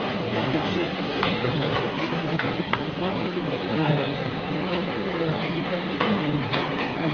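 Automatic CNC stirrup bender running, a steady motor hum with a few sharp knocks as its bending head feeds steel rebar and bends it into stirrups.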